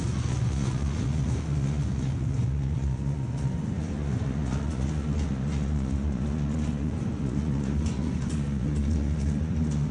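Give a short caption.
Tatra T3 tram (MTTCh modernisation) running between stops: a steady, loud low rumble of wheels on rails and running gear, heard from inside the car.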